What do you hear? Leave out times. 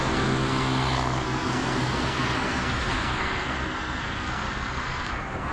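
Busy road traffic passing below an overpass: a steady rush of tyres and engines.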